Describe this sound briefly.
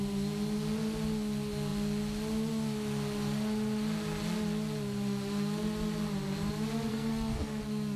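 Electric motors and propellers of a Y6 hexacopter droning steadily, their pitch wavering up and down as the throttle shifts, with a thin high whine over it. Heard up close from the camera mounted on the craft.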